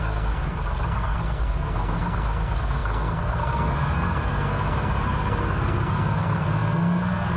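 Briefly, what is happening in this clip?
A semi truck's diesel engine is revved hard again and again, very loud, its pitch dipping and climbing back with each rev. It is being run up to show how loud it is.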